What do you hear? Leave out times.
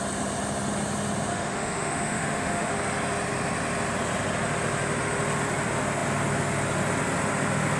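Heavy diesel engines of a B10M crawler bulldozer and a heavy truck running steadily, loud and continuous, with slight shifts in engine pitch.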